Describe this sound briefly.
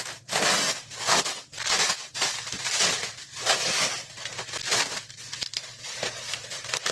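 Plastic packaging wrap crinkling and rustling in irregular bursts as it is handled and pulled open by hand.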